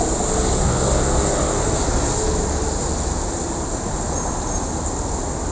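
Road traffic at a city junction: a steady rumble of passing cars and trucks.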